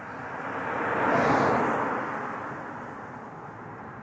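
A pass-by whoosh of noise that builds to a peak about one and a half seconds in, then fades away to a low hiss.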